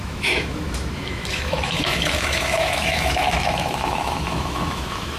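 Carbonated Celsius energy drink poured from a can over ice into a tumbler, splashing and fizzing, the pitch of the pour rising slightly as the cup fills.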